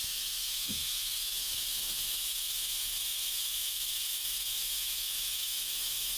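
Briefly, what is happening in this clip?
Instant Pot pressure cooker venting steam through its release valve in a steady hiss. This is a manual pressure release: the lid stays locked until the float valve drops.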